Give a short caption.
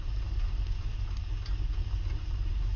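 Campfire of split logs burning.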